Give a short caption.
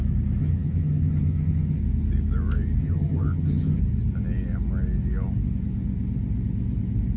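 A 1972 Dodge Charger's rebuilt 318 V8 idling steadily, heard from inside the car's cabin.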